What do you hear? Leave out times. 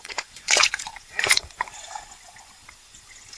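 Water heard from a camera held underwater in shallow sea.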